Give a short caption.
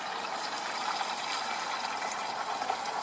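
Water pouring steadily from a plastic watering can's spout into a plastic garden sprayer's tank, filling it.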